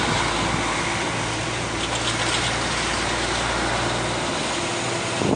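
Pickup-truck snowplow's engine running steadily, a low hum under a broad, even rush of noise. Gusts of wind buffet the microphone near the end.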